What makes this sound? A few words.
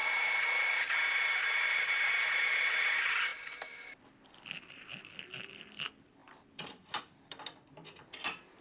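drill press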